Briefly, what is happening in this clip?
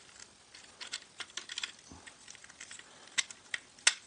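Hard plastic parts of an oversized Studio Series Ratchet Transformers figure being handled and worked into position, with scattered clicks and snaps.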